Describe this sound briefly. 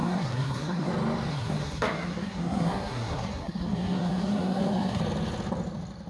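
Crocker Small Tank motorcycle's 1-litre V-twin engine running.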